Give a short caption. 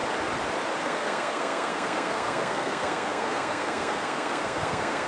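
Mountain stream rushing steadily.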